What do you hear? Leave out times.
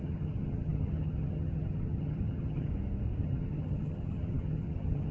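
Steady low rumble of a container ship under way, its machinery giving a constant, unchanging hum.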